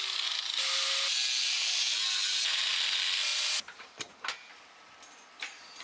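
Angle grinder with a cut-off wheel slicing through sheet steel, its whine dipping and recovering in pitch as the wheel bites. It cuts off suddenly about three and a half seconds in and gives way to a few quieter clicks and knocks as a floor jack is worked.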